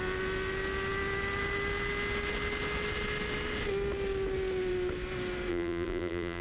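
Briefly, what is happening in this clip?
Suzuki GSX-R sportbike's inline-four engine heard from the rider's seat while riding, with wind noise. The engine note holds fairly steady with a few small steps down.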